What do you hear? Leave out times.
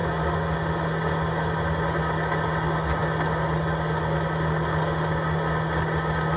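CFMoto ATV engine running at a steady, unchanging pitch as the quad drives along a snow-covered road at an even speed.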